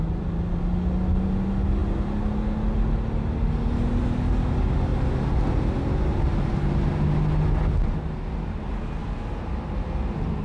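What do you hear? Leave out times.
Turbocharged BMW M50 straight-six heard from inside the car's bare cabin, pulling in gear under part throttle held near zero boost. The revs rise briefly, drop back.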